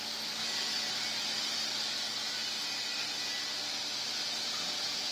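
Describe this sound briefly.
CNC multi-head mortising machine running, its spindles cutting mortises in curved wooden chair parts: a loud, steady mechanical noise with a low hum underneath.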